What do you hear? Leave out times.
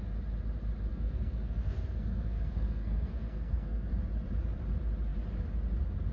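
Engine and road rumble of a moving vehicle on a highway, loud and low throughout.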